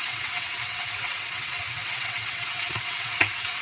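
Stingray and green chili stir-fry sizzling with a steady hiss in a wok. Near the end come two short knocks, the second sharper.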